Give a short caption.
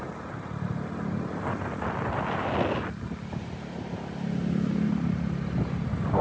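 Road and wind noise from riding along in an open vehicle.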